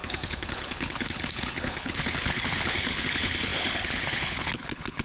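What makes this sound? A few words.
paintball marker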